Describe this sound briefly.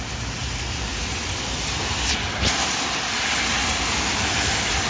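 Road traffic on rain-soaked streets: buses and cars driving past with tyre hiss on wet asphalt and engine rumble.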